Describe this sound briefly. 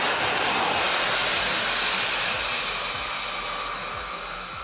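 ABS avalanche airbag backpack's twin airbags inflating from the gas cartridge after the activation handle is pulled: a loud rushing hiss that slowly fades as the balloons fill.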